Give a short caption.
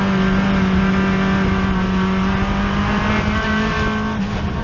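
Four-cylinder dirt-track race car's engine heard from inside the cockpit, running hard the whole time. Its pitch dips briefly and climbs again several times as the driver lifts and gets back on the throttle.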